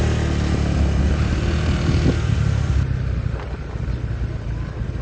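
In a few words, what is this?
motorcycle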